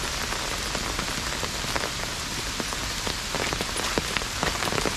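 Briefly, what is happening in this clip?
Heavy rain drumming on an umbrella overhead: a dense, irregular patter of drops, steady throughout.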